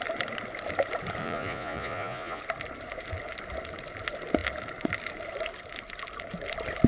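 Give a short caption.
Underwater sound picked up through a GoPro's waterproof housing: a muffled, steady rush of water with many scattered sharp clicks.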